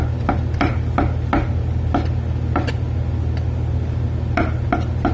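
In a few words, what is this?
cleaver chopping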